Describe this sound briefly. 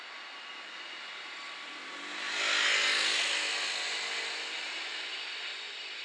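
Freight locomotive creeping along curved yard track, with a steady hiss and faint high wheel squeal.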